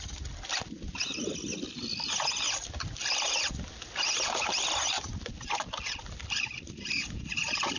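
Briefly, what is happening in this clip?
Tiny brushed electric motor and gearbox of an Axial SCX24 1/24-scale RC crawler whining in short, irregular bursts as the throttle is worked over rocks. A low rumble runs underneath.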